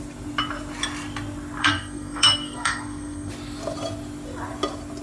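A few light clinks and taps of kitchenware, the loudest about two and a half seconds in ringing briefly, over a steady low hum.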